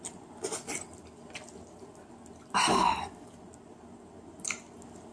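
Close-up eating sounds of a person chewing ramyun noodles: small wet mouth clicks, then one loud half-second mouth noise about three seconds in, and a single sharp click near the end.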